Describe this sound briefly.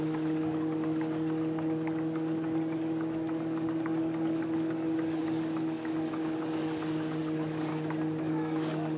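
Vintage wooden threshing machine running while sheaves are fed in, giving a steady droning hum with light rattling of straw and grain going through.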